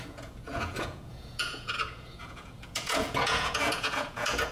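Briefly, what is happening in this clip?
Exhaust pipe of a 1998 BMW Z3 being worked loose by hand from its rubber hangers: irregular metal clinks, knocks and scraping as the section is pulled and shifted.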